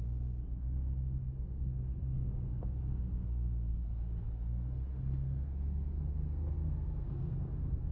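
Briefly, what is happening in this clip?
Off-road vehicle driving slowly over a rough dirt and rock trail: a steady low engine and drivetrain rumble with a few light knocks.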